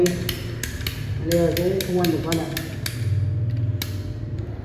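Ratcheting PVC pipe cutter clicking as it is squeezed through a plastic pipe: a run of sharp clicks, several in quick succession around one and a half seconds in.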